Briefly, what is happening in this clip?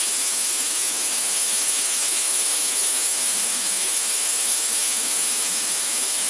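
Sino Star SS JNX 2400 steam washer's spray gun blasting a jet of steam.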